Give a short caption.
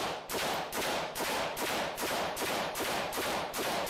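Polish AK-47 underfolder rifle in 7.62x39 firing in an indoor range: a couple of single shots.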